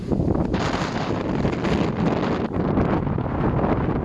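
Strong storm wind buffeting the microphone, a loud, steady rush of noise that gets stronger about half a second in.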